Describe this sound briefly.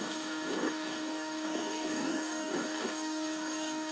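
Small motor running with a steady hum.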